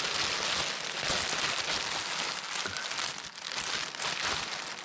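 Thin black plastic garbage bag crinkling and rustling steadily as it is worn and arms are worked through holes in its sides.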